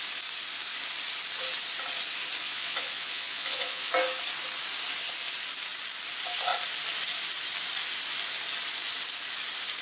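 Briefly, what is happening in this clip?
Sous-vide-cooked chicken breasts sizzling in butter in a cast-iron skillet, a steady high hiss. Metal tongs turning the pieces clink briefly against the pan now and then.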